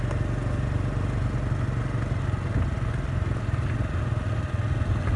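Small motorbike engine running steadily while riding along a gravel track, heard as a low, even rumble.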